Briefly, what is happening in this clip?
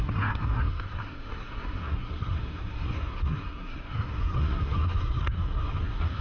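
Wind buffeting the microphone over surf washing in around the feet, the rumble rising and falling in gusts.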